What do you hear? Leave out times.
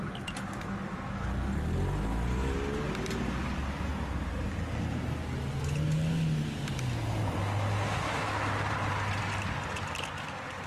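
Road traffic: car engines running, their pitch rising and falling as cars pull away and pass.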